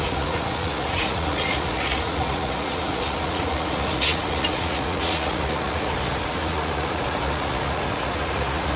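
A 15 HP geared electric motor drives a drying oven's turning agitator paddles with a steady low mechanical hum. Several short clicks and knocks come in the first half.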